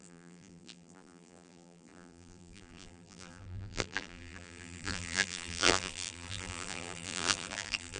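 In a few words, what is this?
climbing gear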